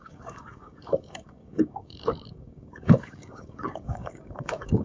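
Scattered knocks, clicks and small wet sounds as a fishing longline is hauled in hand over hand over the side of a wooden boat. They come at irregular intervals, the loudest about three seconds in.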